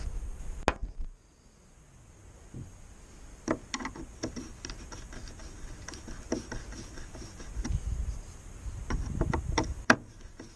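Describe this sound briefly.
Hand screwdriver turning screws into a metal flashing strip on a window frame: many small clicks and scrapes.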